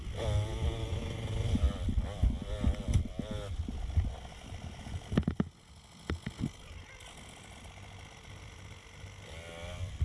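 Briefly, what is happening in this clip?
Dirt bike engine revving up and down repeatedly on rough single-track, its pitch wavering with the throttle. Under it runs a low rumble full of knocks from the bike over bumps.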